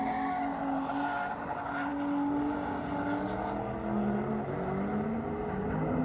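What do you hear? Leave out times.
Infiniti G35's V6 engine being worked hard in a drift.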